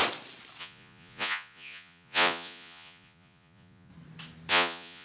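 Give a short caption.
Semi-automatic AR-15 with a 20-inch M16 upper firing 5.56 mm rounds: four single shots at uneven intervals.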